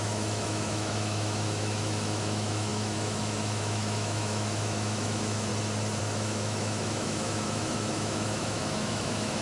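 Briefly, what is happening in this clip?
Heavy diamond grinding rig running continuously inside a road tunnel, cutting an NGCS texture into the concrete road surface with its water tanker in tow: a loud, steady low engine hum over a dense grinding hiss.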